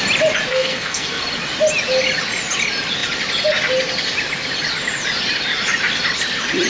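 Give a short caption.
Common starling singing: a dense, busy run of whistles, clicks and chattering notes.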